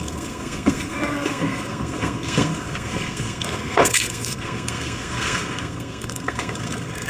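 Light knocks and taps from a baby handling stiff cardboard board books, the sharpest about halfway through, over a low room hum, with a short faint voice about a second in.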